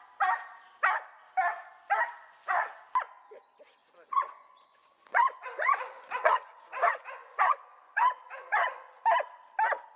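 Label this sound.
dog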